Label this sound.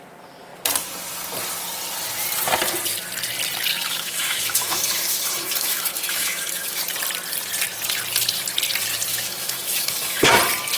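water tap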